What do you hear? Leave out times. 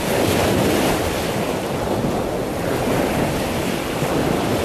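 Pacific Ocean surf breaking and washing over a rock outcrop.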